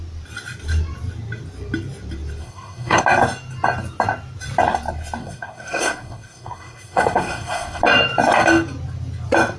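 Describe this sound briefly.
Irregular clinks, knocks and scrapes of a metal washing-machine plate being handled and shifted on a hard floor.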